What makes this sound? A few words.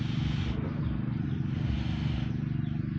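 slurping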